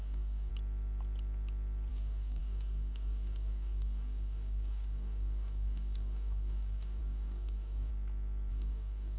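Steady low electrical mains hum with a stack of even overtones, picked up by the recording setup, with a few faint scattered clicks over it.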